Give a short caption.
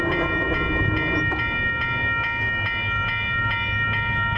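Railroad grade-crossing bell ringing steadily with rapid repeated strikes.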